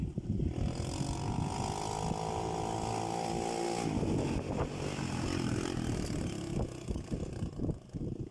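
ATV engine running hard, its revs rising and falling as it is driven in drifting turns on a dirt road, the pitch sliding down slowly in the middle.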